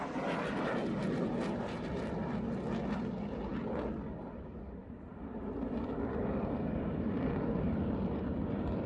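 Military aircraft passing low overhead. Loud, steady engine noise that fades a little about five seconds in, then swells again as the aircraft come round.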